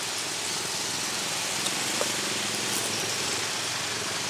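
A small engine running steadily, with one light click about two seconds in.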